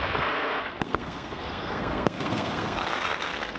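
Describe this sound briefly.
Aerial firework shells bursting in a display: about half a dozen sharp bangs at irregular intervals, over a continuous noisy hiss.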